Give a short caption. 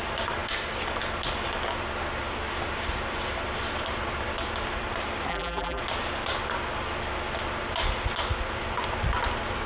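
A small hand roller with a wire handle being worked along the edge of a clay slab on a hump mold, giving irregular light clicks and taps over a steady background hiss.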